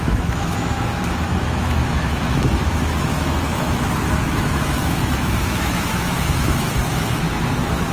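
Steady street noise in the rain: a fluttering rumble of wind on the phone's microphone over an even hiss of traffic on wet roads.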